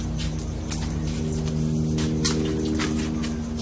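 A steady low hum with several steady tones, with a few faint scattered clicks over it.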